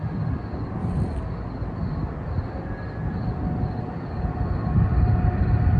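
Low rumble of an approaching rail vehicle on the line, building in loudness about four and a half seconds in.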